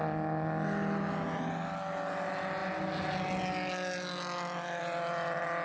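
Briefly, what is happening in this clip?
Birkin Seven race cars going past at speed one after another, their engines running hard, the note falling as each goes by and rising again as they accelerate.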